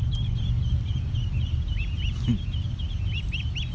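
A flock of ducklings peeping continuously: many short, high, rising-and-falling peeps overlapping one another, over a steady low rumble.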